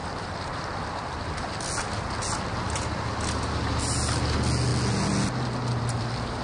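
A road vehicle's engine hums low and steady. It builds from about two and a half seconds in and drops away suddenly a little before the end, over a steady outdoor hiss.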